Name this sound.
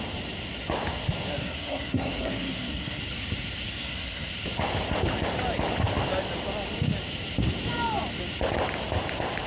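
sparkler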